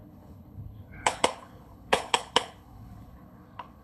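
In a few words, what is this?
plastic toys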